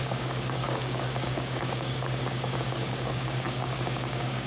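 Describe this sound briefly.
Water at a rolling boil in a large stainless-steel pan, bubbling and popping steadily, with a low steady hum underneath.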